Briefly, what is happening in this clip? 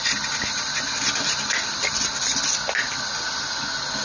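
Kitchen tap running into a stainless steel sink while green-lipped mussels are shucked under it, with small clicks of knife on shell.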